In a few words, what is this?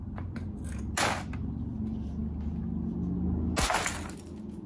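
smashing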